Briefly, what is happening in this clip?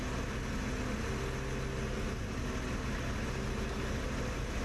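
A crane's heavy diesel engine running steadily, with a constant low hum and no change in speed.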